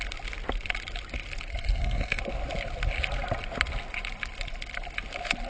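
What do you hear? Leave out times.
Underwater sound through a GoPro's waterproof housing: a muffled, steady low wash of moving water with many scattered sharp clicks and crackles.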